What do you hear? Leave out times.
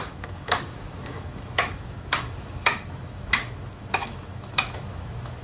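Scattered metallic clinks and knocks of hand tools and brake parts as a Honda PCX125 scooter's front brake caliper is fitted back over the disc, over a steady low hum.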